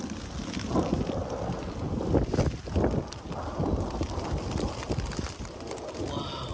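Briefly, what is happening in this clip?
Gusty thunderstorm wind buffeting the microphone, rising and falling in strength, with rain beginning to fall.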